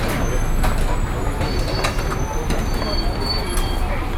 Walking on the road, Walking through the streets, To MRT station, Various shops voices, Motorcycle sound, Traffic Sound, Binaural recordings, Zoom H4n+ Soundman OKM II
Taipei City, Taiwan, 15 February 2014, 18:43